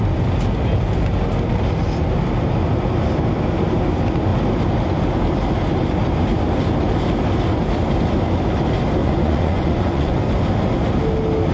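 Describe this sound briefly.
Steady engine and rolling rumble inside the cabin of an Airbus A321 moving on the ground after landing.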